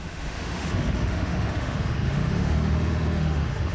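Low rumble of a motor vehicle's engine running close by, growing louder about a second in and then holding steady.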